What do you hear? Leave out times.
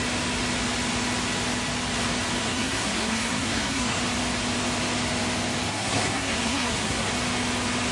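Weber KLE 2000 wide belt sanding machine running, a steady machine noise with a constant low hum.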